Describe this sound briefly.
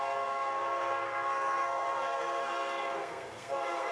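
Amtrak GE P40DC locomotive's horn, several tones sounding together, blowing long blasts with short breaks as the train approaches.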